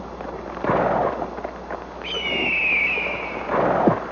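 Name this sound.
blast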